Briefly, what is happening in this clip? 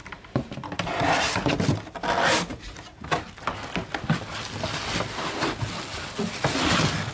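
Cardboard box and thin plastic wrapping rustling and crinkling as a diaper pail in a plastic bag is pulled out of its box, with irregular scraping and a few sharper knocks of cardboard.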